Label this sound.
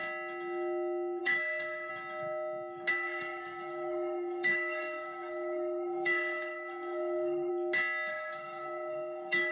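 church bell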